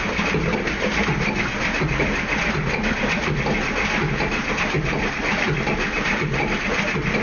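Old tug boat's diesel engine running steadily with an even, regular beat, heard from inside the engine room.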